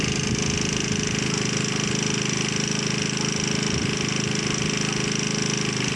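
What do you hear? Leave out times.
A small engine running steadily: a continuous hum with a high hiss above it.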